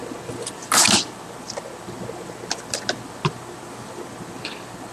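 Stack of basketball trading cards being flipped through by hand: a brief, louder shuffle of cards about a second in, then faint scattered clicks as card edges snap past one another.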